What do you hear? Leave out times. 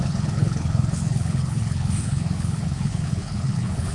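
Steady low rumble of an engine running.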